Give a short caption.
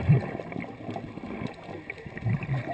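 Scuba diver breathing through a regulator underwater: exhaled air bubbles out with a gurgling rumble in bursts.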